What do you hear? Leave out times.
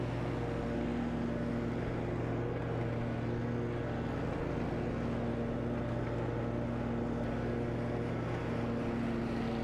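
Snapper Pro walk-behind lawn mower running steadily at full speed while cutting grass, a constant engine hum that wavers slightly.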